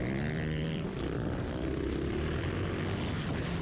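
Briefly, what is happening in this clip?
Racing quad (ATV) engine heard from onboard, running at high revs the whole time and rising and falling in pitch as the throttle opens and closes through the corners.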